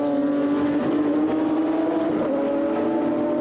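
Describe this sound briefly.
Pagani Zonda GR's Mercedes-AMG 6.0-litre 60° V12 race engine at speed on a circuit, its pitch climbing and dropping again and again as it shifts through the gears over several passes.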